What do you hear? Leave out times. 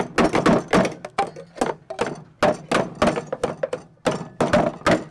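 Tin cans being hacked open with a knife blade: rapid, irregular metallic taps and thunks as the blade strikes around the rims of the lids, with the thin tin clinking and ringing briefly.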